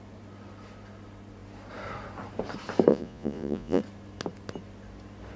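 A hand working at a glass ashtray: a quick cluster of light knocks and taps about two and a half seconds in, then two sharp clicks, over a faint steady hum.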